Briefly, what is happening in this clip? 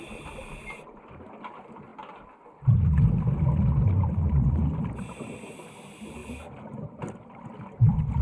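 Scuba diver breathing through a regulator underwater.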